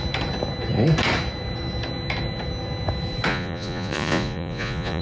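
Flathead screwdriver prying at a plastic clip behind a BMW's kidney grille to free the active-shutter arm. A few light clicks and two sharp snaps of plastic, one about a second in and a louder one about four seconds in.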